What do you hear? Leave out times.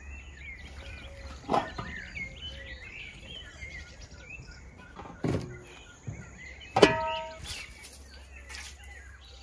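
Small birds chirping throughout, with scattered knocks and clinks of metal bowls and utensils being handled.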